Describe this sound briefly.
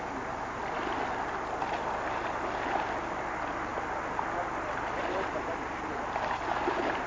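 Indistinct voices over a steady wash of outdoor noise, with occasional short sloshes and knocks from wading through shallow muddy water.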